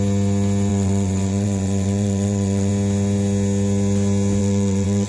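CNC P6 rotary tattoo pen running with a round shader needle cartridge at 3.6 mm stroke: a steady, even motor buzz. It stops about four and a half seconds in.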